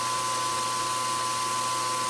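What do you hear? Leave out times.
Milling machine spindle driving a roughing end mill through 1144 stressproof steel under flood coolant: a steady motor whine with cutting noise.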